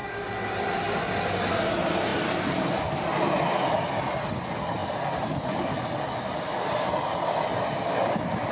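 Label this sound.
freight train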